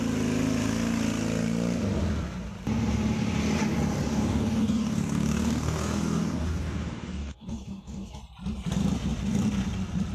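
Triumph 650cc parallel-twin motorcycle engine revving as the chopper pulls away and accelerates. Its pitch climbs, breaks off briefly about two and a half seconds in, then climbs again. The sound drops and turns uneven about seven and a half seconds in, then runs steadily again.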